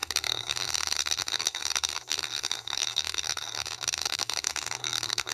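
JBL portable speaker playing deep bass at full volume, the low notes changing every half second or so, with a heavy rattling buzz over them from the overdriven speaker and a golf ball bouncing on its passive bass radiator.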